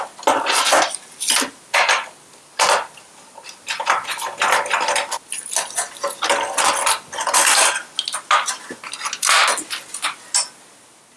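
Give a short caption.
Irregular metallic clanks, scrapes and rattles of the fan cowling being worked loose and lifted off a Citroën 2CV flat-twin engine.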